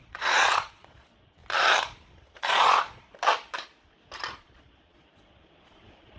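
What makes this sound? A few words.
packing tape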